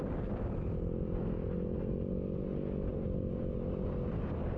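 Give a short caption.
Yamaha WR250F dirt bike's four-stroke single-cylinder engine running under way, its pitch drifting gently up and down with the throttle.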